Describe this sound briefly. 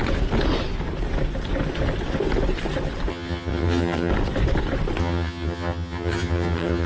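Gravel bike with WTB Byway 650×47c tyres rolling over an unpaved mountain track: a steady rolling noise from the tyres, broken by frequent small knocks and rattles as the bike goes over bumps.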